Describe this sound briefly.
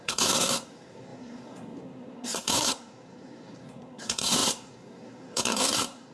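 MIG welder laying short tack and plug welds on a steel plate in a truck cab floor.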